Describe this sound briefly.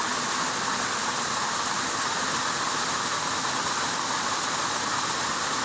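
Many weaving looms running together in a weaving shed: a loud, steady, unbroken mechanical din.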